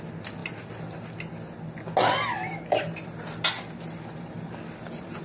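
A woman coughs once, a short hoarse burst about two seconds in, from the burn of a very hot chilli. It is followed by a sharp click and, about a second later, a quick hissing breath.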